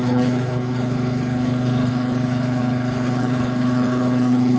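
Indexable milling cutter cutting steel in a CNC machining center, biting in suddenly and then running at a steady load: a loud, even hum of several steady tones from the inserts striking the metal, over a hiss.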